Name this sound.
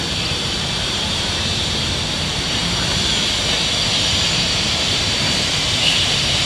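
traffic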